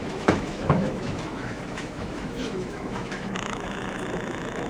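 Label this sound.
room tone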